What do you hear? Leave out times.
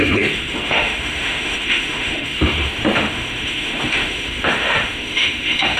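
Kitchen handling sounds.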